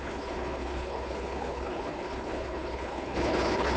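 Street sweeper's engine idling with a steady low hum. About three and a half seconds in, it grows louder and a hiss joins it.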